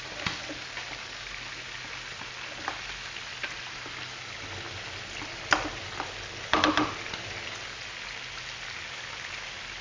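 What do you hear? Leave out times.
Food sizzling steadily in pans, as chicken adobo is stirred in a metal wok with a wooden spoon, with scattered scrapes and taps of the spoon on the pan.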